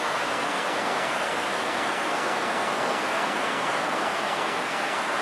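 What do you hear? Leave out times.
Whitewater rapids rushing over boulders: a loud, steady rush of churning water.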